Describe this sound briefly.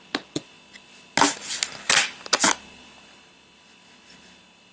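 Clicking and tapping at a computer.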